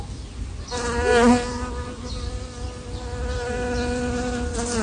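Honeybee buzzing in flight close by: a steady hum that starts about a second in, swells loudest and wavers in pitch as it passes close about one and a half seconds in, then holds on.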